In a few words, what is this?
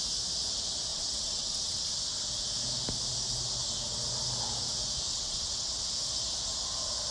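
crickets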